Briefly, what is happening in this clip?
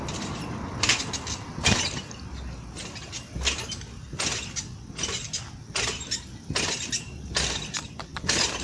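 Irregular clicks, taps and light scrapes of small plastic animal figurines being handled and moved on gravelly pavement, with low bumps of handling noise on the microphone.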